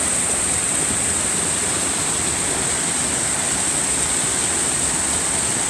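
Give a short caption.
Stream water rushing steadily over rock ledges in a series of small cascades, an even, unbroken rush.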